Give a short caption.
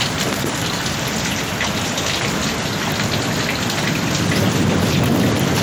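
Steady storm rain falling on a flooded street.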